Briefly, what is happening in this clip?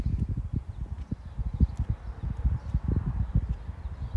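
Wind buffeting the microphone: irregular low rumbling thumps and gusts.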